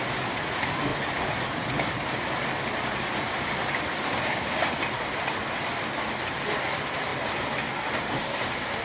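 Steady rain falling, a dense hiss of many small drops pattering.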